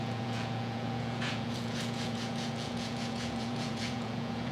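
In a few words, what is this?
electric hum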